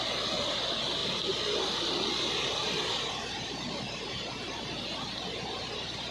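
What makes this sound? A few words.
floodwater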